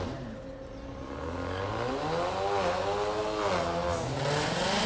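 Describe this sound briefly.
Drag cars launching off the line at full throttle.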